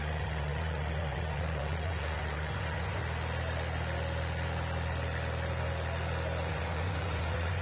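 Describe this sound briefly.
Diesel farm tractor engine working under heavy load as it drags a disc implement through ploughed soil, a steady deep drone throughout.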